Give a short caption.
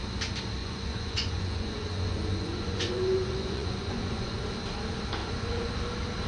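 In the cab of an NS SGM Sprinter electric train, a series of sharp clicks and clunks sounds.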